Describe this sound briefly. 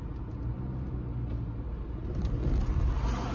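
Car driving in light traffic, heard from inside the cabin.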